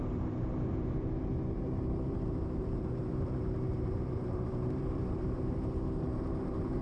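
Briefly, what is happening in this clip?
Boat's outboard motor running steadily at cruising speed with a constant, even pitch, mixed with the rush of water and wind past the hull.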